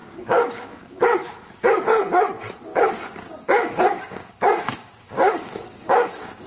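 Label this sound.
dog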